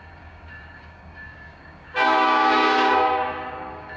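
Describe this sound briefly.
Union Pacific freight locomotive's air horn sounding three blasts.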